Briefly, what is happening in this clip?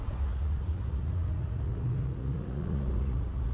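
Car driving on city streets.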